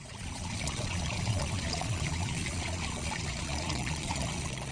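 Water of a shallow stream running steadily, fading in at the start and out near the end.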